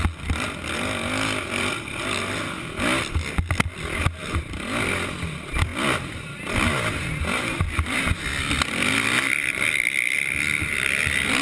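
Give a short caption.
Racing quad (ATV) engine revving hard and easing off again and again through the corners and straights of a dirt motocross track. It is heard close up from a helmet-mounted camera, mixed with rushing noise.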